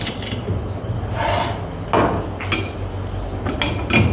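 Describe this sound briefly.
Steel tiller-hiller tines being fitted into their hub by hand: irregular metallic clicks and clinks as blade meets hub, with a few louder knocks.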